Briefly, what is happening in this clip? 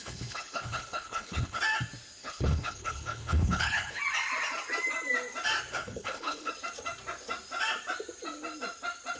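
Chickens clucking with repeated short calls.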